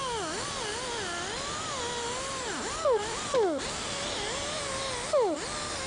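Air die grinder with a wire wheel running against a steel plate, its whine wavering in pitch as it is pressed on and eased off. Three brief louder scrapes with a falling pitch come about three, three and a half and five and a half seconds in. The wheel is scrubbing heat marks and oxidation off the plate.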